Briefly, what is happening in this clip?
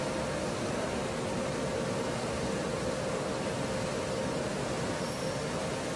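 Stone flour mills running in a mill hall: a steady, even machine noise with a constant hum running through it.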